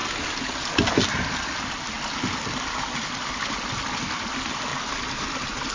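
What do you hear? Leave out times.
Shallow creek water running steadily over stones.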